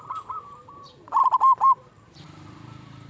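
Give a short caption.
Zebra dove (perkutut) singing its loud rolling coo.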